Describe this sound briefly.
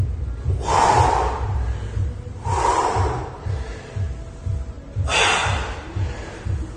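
A man's forceful breaths of exertion while lifting dumbbells through stiff-legged deadlifts into upright rows.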